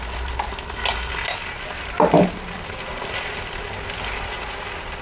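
Omelette batter sizzling faintly on a hot tava as it is spooned on and spread, with a steel spoon clicking a few times and one sharper ringing knock about two seconds in.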